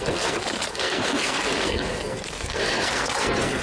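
Gritty rustling and scraping of dry fishing groundbait being poured and rubbed through a sieve, with crackling from the bait bag.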